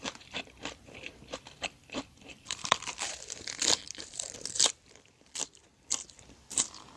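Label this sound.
chewing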